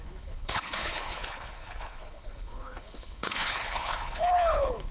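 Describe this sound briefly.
Shotguns firing at clay targets in a trap shoot.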